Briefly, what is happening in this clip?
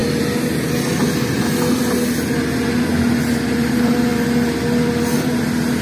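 SDLG hydraulic excavator's diesel engine running steadily under working load as the machine digs and swings.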